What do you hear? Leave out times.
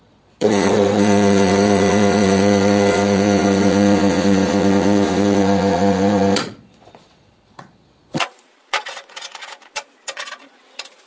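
Resistance spot welder buzzing with mains hum as it welds sheet steel.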